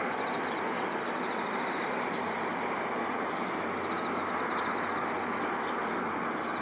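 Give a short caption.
Steady distant city background noise with no change as the airliner approaches.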